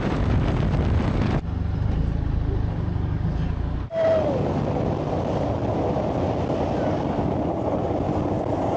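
Turbo diesel longtail boat engine running at speed, with wind and water rushing past. The sound changes abruptly twice, about one and a half and three and a half seconds in.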